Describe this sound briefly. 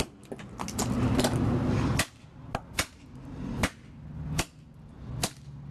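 Repeated, irregular strikes of a metal-handled tool smashing a plastic DVD case on gravel.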